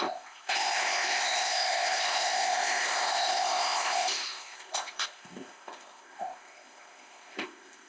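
Electric mixer running steadily for about four seconds, starting and stopping abruptly, as it mixes a half-cup addition of flour into ube cake batter. A few light knocks come before and after it.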